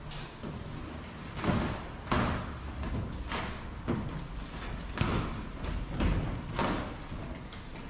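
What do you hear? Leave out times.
A large cardboard motorcycle shipping box being torn open and its flaps pulled back: a string of short rips and scrapes of cardboard, with a few thuds.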